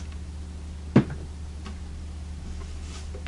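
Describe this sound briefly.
Wooden radio cabinet knocking and bumping on the bench as it is handled and turned: a few sharp knocks.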